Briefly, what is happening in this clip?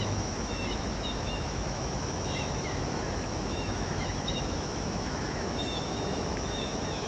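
Outdoor nature ambience.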